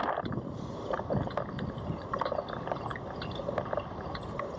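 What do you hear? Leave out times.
Riding noise from a Citi Bike on the move: a steady rush of wind over the camera microphone, with frequent rattles and knocks from the bike running over the pavement.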